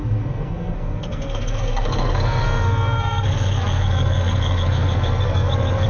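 Caterpillar D10R dozer's V12 diesel running and revving up, heard in the cab. A warning alarm sounds over it: a brief beeping chord about two and a half seconds in, then a rapid high pulsing buzzer. This is the machine's low-voltage alarm, the sign that the alternator is not charging.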